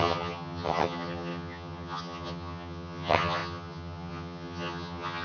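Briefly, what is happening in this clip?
Kayak paddle strokes in calm water.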